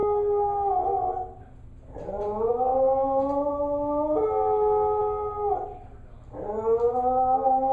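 A dog howling in long, drawn-out howls: one carries on from before and breaks off about a second in, then two more follow, each starting low and sliding upward, with short pauses between them. The owner takes the howling as a sign that he is sad.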